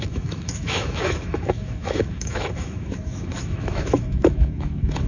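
Hands kneading bread dough in a stainless-steel bowl: soft presses and squishes of the dough with scattered light taps, and one sharper knock a little past the middle.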